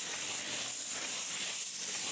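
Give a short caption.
Steam escaping from a steam locomotive.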